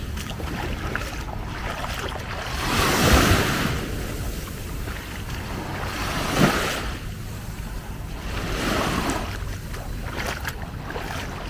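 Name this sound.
ocean waves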